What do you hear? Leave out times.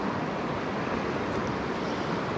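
Steady rush of a rocky mountain river running over stones in shallow riffles and rapids.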